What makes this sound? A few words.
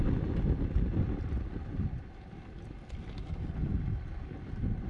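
wind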